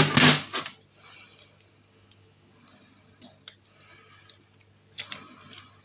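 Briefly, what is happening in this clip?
Small plastic electrical switch being cut and pried apart with hand tools.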